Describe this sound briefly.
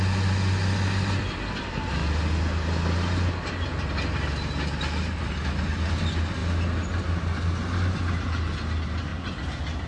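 Diesel engine of a crawler bulldozer working under load, with steady clanking and rattling from its steel tracks.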